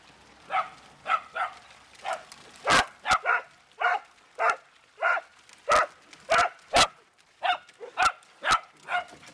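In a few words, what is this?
dog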